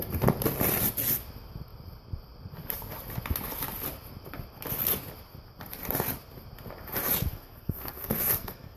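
English cream golden retriever ripping and crinkling a printed paper tax form with its teeth while pinning it with a paw, in irregular bursts of tearing and rustling paper.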